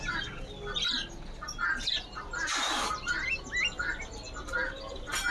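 Caged budgerigars chirping and squawking, many short scattered calls, with one loud harsh squawk-like burst about two and a half seconds in.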